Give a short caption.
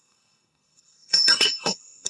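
Light metallic clinks and knocks.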